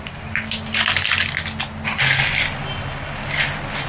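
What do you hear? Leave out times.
Thin plastic crinkling as it is handled.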